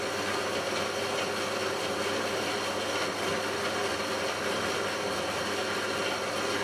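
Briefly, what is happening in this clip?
Clarke CBS45MD 6x4-inch metal-cutting bandsaw running steadily, its blade cutting through 40 mm steel box section.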